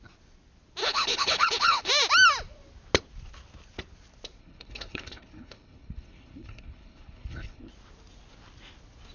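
Rubber squeaky ball squeezed rapidly over about a second and a half, a run of high squeaks that rise and fall in pitch. A single sharp click follows, then only faint scattered taps.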